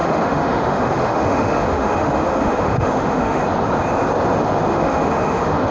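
Steady hiss of background noise in a speech recording, with one faint click about two and a half seconds in.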